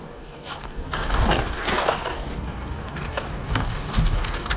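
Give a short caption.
Water splashing and sloshing around a plastic kayak, with scattered short knocks and clicks and a low wind rumble on the microphone.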